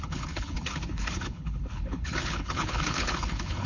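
Paper fast-food bag and wrappers rustling and crinkling as food is taken out, busiest in the middle, over a low steady rumble.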